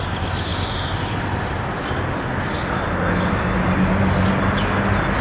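Buell XB12R Firebolt's air-cooled V-twin engine idling steadily, its low pulse shifting slightly in pitch about two and a half seconds in, with faint bird chirps above it.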